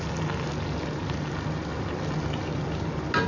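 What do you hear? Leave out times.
Eggplant and potato slices sizzling in oil in a pan.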